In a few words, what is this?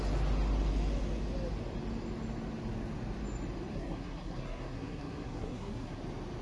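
traffic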